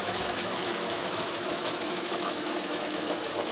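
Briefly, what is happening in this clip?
N gauge model train running on the layout: the small electric motor whirs with a whine that wavers up and down in pitch, over a steady hiss and fine clicking of the wheels on the track.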